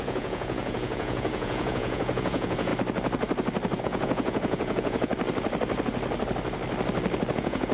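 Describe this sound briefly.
Small motor spinning a two-blade toy helicopter rotor.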